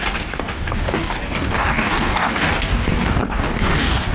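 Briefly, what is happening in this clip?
Mountain bike descending a rough, rocky forest trail at speed: tyres rolling and crunching over stones and roots, with a constant run of small knocks and rattles from the bike. Wind buffets the camera microphone throughout.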